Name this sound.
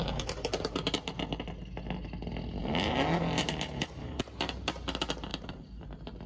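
car engine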